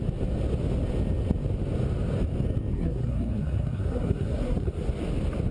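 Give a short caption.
Wind rushing over the microphone in paraglider flight: a steady low rumble from the airflow.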